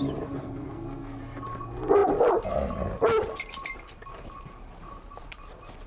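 Large Anatolian shepherd dogs barking, a few short barks between about two and three and a half seconds in.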